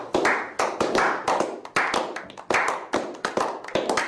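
A small group of people clapping their hands, uneven claps about three a second, each with a short trailing echo.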